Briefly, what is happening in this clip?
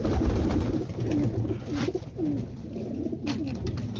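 Domestic pigeons cooing.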